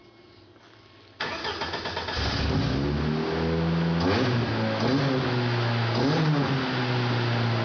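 Mercedes-AMG M133 turbocharged 2.0-litre four-cylinder starting: the starter cranks about a second in and the engine catches within a second. It then runs with two quick throttle blips, pitch rising and falling each time, and the revs drop near the end.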